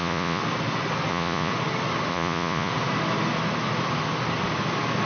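Steady background hum and hiss that does not change, like a fan or ventilation running.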